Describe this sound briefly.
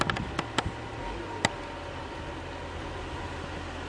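CAT 309 excavator running with an RDM34EXH disc mulcher: a steady engine and spinning-disc drone whose low end shifts a few times with the load, broken by scattered sharp cracks as the disc strikes wood.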